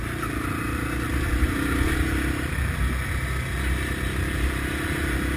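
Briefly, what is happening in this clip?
Single-cylinder dual-sport motorcycle engine running at a steady cruise while riding a dirt road, with a strong low rumble.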